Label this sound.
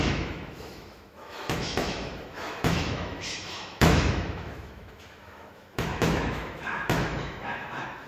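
heavy bag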